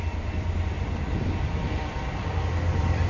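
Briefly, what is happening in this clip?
FEPASA diesel-electric freight locomotive approaching and passing.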